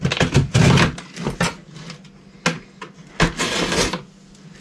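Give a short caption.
Cardboard box and plastic packaging being handled: irregular knocks, thumps and scrapes of cardboard.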